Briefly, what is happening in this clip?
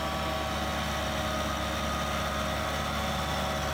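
Farm tractor engines running steadily while working a flooded rice paddy.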